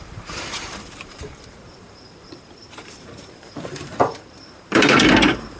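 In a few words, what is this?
car hood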